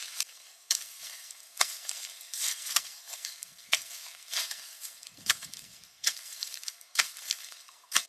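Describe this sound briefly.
A hand tool chopping.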